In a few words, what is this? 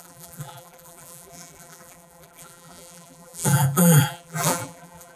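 throat clearing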